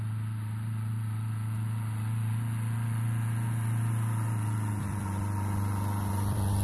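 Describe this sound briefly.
Fiat 72-93 tractor's diesel engine running, growing louder as it drives closer.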